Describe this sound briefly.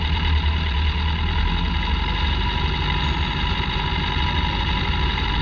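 Light aircraft engine and propeller running steadily at low power, heard from inside the cockpit while taxiing on the ground.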